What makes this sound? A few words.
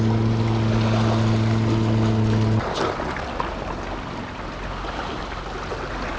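motor drone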